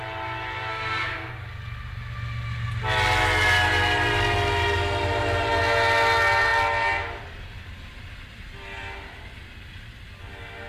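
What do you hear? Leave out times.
Diesel locomotive air horn on BNSF ES44AC 6368 sounding the grade-crossing signal: two long blasts, one short.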